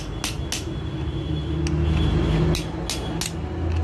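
About seven sharp metallic taps at irregular intervals: the kick-starter shaft oil seal of a Hero Splendor Pro engine being tapped home into the clutch cover.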